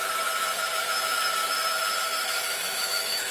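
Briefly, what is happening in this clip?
Makita LB1200F band saw running and cutting a wooden board, a steady whine over the rasp of the blade.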